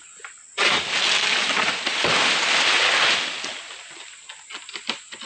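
A cut oil palm frond crashing down through the palm's leaves: a sudden loud crackling rustle about half a second in, with one sharp knock partway through, fading out over the next couple of seconds.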